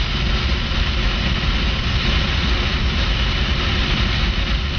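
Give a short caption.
Heavy wind rushing over the microphone of a camera on a Kawasaki Ninja H2 at road speed, with the bike's supercharged inline-four running at a steady cruise underneath. The sound stays even throughout.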